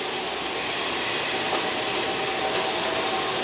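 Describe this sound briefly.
JR Freight EF510 electric locomotive running light at low speed through yard points, its wheels clicking over rail joints and crossings, growing steadily louder as it approaches and passes.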